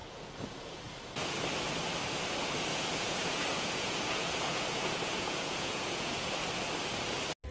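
Steady rushing noise that gets louder about one and a half seconds in and cuts off suddenly near the end.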